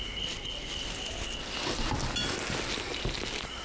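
Handling noise: a few light knocks and rustles as a metal motorcycle grab rail is handled out of its cardboard box, over rumbling movement noise. A thin steady high whine runs through the first half and returns briefly near the end.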